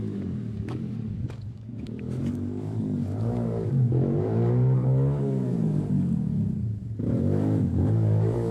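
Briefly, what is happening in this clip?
Esse Factory pit bike engine revving up and down as it is ridden hard, its pitch rising and falling many times over as the throttle is opened and closed.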